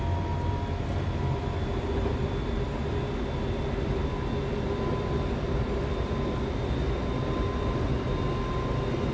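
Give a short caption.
Semboku Rapid Railway 5000 series electric train running, heard from inside the car.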